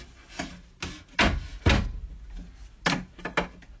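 A tightly fitted wooden board knocked by hand to nudge it into position: about seven sharp knocks, the two loudest about a second and a half and two seconds in.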